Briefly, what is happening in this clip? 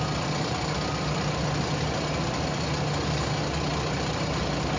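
Heavy diesel machinery running steadily: a Powerscreen Chieftain 2200 2D screening plant working sand while a wheel loader runs alongside.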